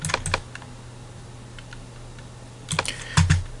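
A few sharp clicks from working a computer's mouse and keys: two just after the start and a small cluster about three seconds in, over a steady low electrical hum.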